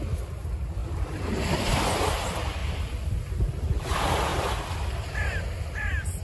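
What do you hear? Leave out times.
Sea waves washing on the shore with wind buffeting the microphone.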